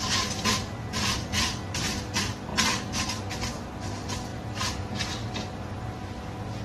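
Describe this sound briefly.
Black slotted spatula stirring and scraping whole spices as they dry-roast in a small nonstick pan: dried red chilies, coriander seeds and bay leaf.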